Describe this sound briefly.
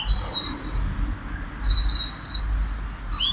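Several songbirds singing.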